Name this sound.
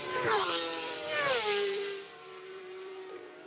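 motorcycle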